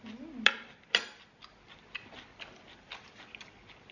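Close-up eating sounds of chips and fried chicken dipped in cheese sauce: soft chewing and many small wet mouth clicks. There are two sharper clicks about half a second in, and a brief hummed "mm" just before them.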